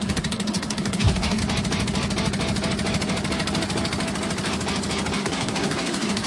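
Fishing boat's engine running steadily with a fast knocking beat, and one low thump just over a second in.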